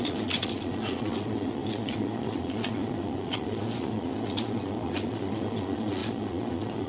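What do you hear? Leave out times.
Butcher's knife deboning a leg of meat: scattered light metallic clicks and scrapes as the blade works along the bone.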